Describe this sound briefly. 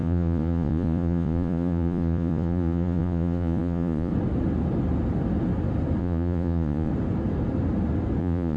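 Steady cabin noise of an Airbus A320-200 in flight: engine hum and airflow rush, heard inside the cabin over the wing.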